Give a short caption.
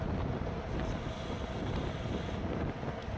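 Wind rushing over a GoPro action camera's microphone on a bicycle ridden at race speed, with road rumble and a steady hum underneath.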